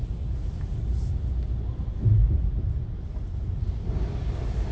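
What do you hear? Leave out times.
Low, steady vehicle rumble heard inside a car's cabin as it rolls slowly forward.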